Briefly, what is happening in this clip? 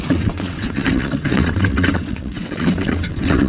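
A vehicle travelling over a rough dirt track: a continuous uneven low rumble with many small rattles and knocks from the bumps.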